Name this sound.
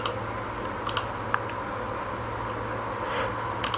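computer mouse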